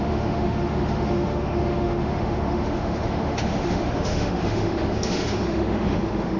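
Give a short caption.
Mercedes-Benz O 530 G Citaro articulated bus in motion, heard from inside the passenger cabin: a steady engine drone with a slowly shifting drivetrain whine.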